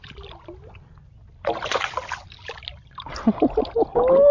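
Water splashing and sloshing as a hooked redfish thrashes beside a paddleboard while held by hand, with a burst of splashing about two seconds in and a few sharp splashes just after three seconds. Near the end, a man's drawn-out excited shout is the loudest sound.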